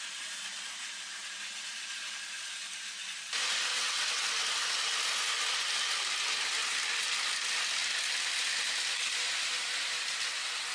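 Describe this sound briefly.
Battery-powered Plarail toy train (400 series Tsubasa model) running on plastic track: a steady motor-and-gear whine with wheels rattling.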